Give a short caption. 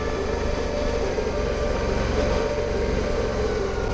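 Suzuki V-Strom DL650 XT's 645 cc V-twin engine running at a steady, even pace as the motorcycle is ridden, heard from on the bike.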